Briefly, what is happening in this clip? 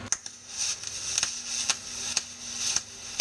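Eastwood MIG welder laying a bead on the steel axle housing.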